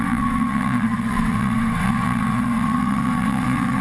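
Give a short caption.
Suzuki GSX-R sport bike's inline-four engine running on the road.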